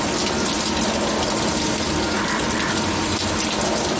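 Five-axis CNC milling machine cutting under flood coolant: a steady hiss of coolant spraying and splashing, over a steady machine hum with scattered small ticks.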